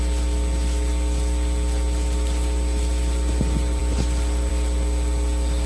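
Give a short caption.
Steady electrical mains hum from the sound system.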